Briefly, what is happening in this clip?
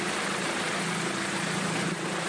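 Bell 407 helicopter's turboshaft engine and rotor running steadily on the ground, heard from inside the cabin as a constant loud drone with a rushing hiss.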